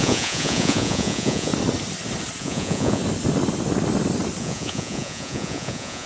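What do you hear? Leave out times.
Steady hiss of gas venting from a freshly inflated liferaft through its pressure relief valves: it sounds as if the raft were deflating, but this is normal.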